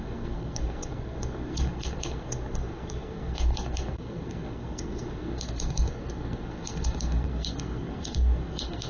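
Light, irregular clicks and taps of two iPhones being handled: an iPhone SE (2022) and an iPhone XR, their aluminium frames and glass backs knocking against each other and against fingertips, in small clusters.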